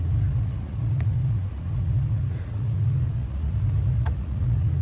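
Low background hum that swells and dips about once a second, with two faint clicks.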